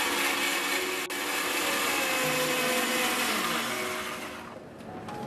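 Bosch mixer grinder running at full speed, grinding tomato, ginger, garlic and green chilli into a fine paste, then switched off about four seconds in, its motor pitch falling as it winds down. A couple of sharp clicks follow near the end as the jar is handled.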